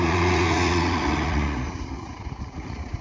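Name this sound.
truck engine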